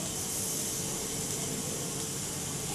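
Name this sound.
hiss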